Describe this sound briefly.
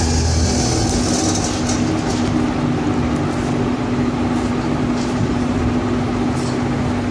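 Steady mechanical background hum holding one constant low tone.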